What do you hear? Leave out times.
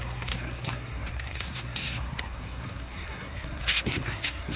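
Scattered light clicks and scrapes of food being cut and handled during camp cooking, over a low steady hum.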